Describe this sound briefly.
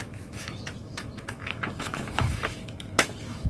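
Scissors snipping through a sheet of paper in short, irregular cuts, with the paper rustling as it is handled.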